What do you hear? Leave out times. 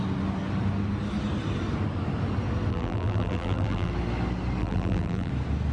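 Road traffic passing close by: engines of trucks, buses and motorcycles.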